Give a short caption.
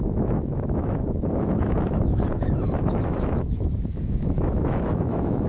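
Wind buffeting the microphone: a loud, steady rumbling noise that eases briefly a few times.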